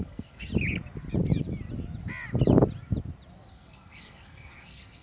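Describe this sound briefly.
Birds giving short calls now and then over a steady high insect drone.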